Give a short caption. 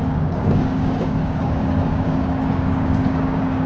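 Steady drone of a bus's engine and tyres heard from inside the bus as it cruises along an open road.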